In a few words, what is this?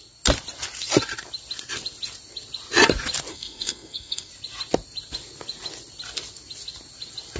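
wood chopping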